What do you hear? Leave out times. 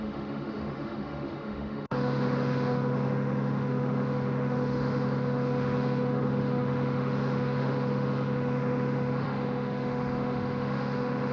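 Aircraft engines running at a steady drone with a fixed hum.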